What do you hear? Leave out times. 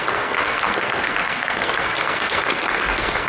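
Audience applauding, breaking out suddenly and continuing steadily.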